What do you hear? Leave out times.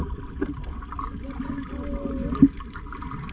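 Muffled water noise picked up by a camera held underwater, with a few dull thumps along the way.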